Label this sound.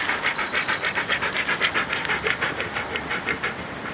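dog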